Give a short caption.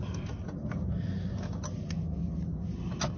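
Wire strippers cutting and handling small control wires, giving scattered sharp metallic clicks and snips.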